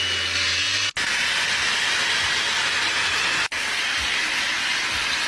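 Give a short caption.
Car-detailing machines running: the rushing hiss of a vacuum nozzle on seat fabric and of a steam jet.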